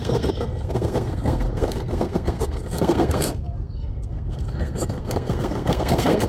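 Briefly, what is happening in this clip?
RC rock crawler's rubber tyres scrabbling and scraping on rock as it climbs a steep boulder.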